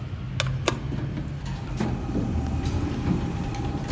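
Sharp clicks and light knocks of someone stepping into an elevator car: two clicks close together about half a second in and another at two seconds. A faint steady hum comes in a little before halfway.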